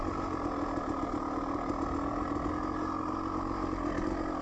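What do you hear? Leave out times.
Dirt bike on a dirt singletrack: knocks and clatter from the bike jolting over the trail for the first stretch.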